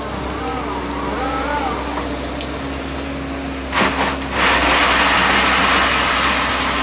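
Excavator running with its engine humming steadily and a wavering hydraulic whine as the engcon tiltrotator works the bucket. A single sharp knock comes about three and a half seconds in, then a louder rushing noise over the last three seconds.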